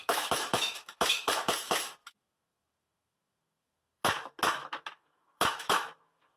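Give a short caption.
Umarex Glock 19 blowback airsoft pistol firing 6 mm plastic BBs.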